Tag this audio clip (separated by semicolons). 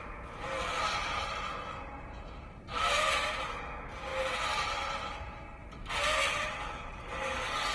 creak; creaking; creaky; door; door-creaking; hinge; rusty; squeak; squeaky